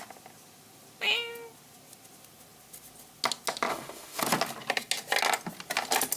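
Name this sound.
handling noise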